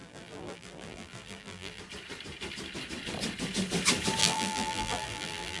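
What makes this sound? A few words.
machine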